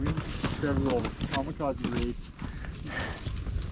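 Skiers' voices calling out in a few short shouts, from about a second in to just past the middle, with scattered clicks and scuffs of skis and poles in snow.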